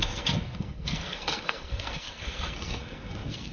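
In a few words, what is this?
ice saw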